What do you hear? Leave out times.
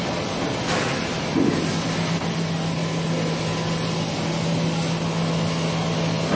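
NORFO B35 portioning machine running, a steady mechanical hum and drone as its conveyor feeds the product through the cutter.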